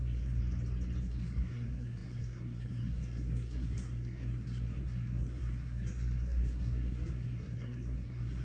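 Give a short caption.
Steady low electrical hum over room tone, with a low rumble that swells and fades a little.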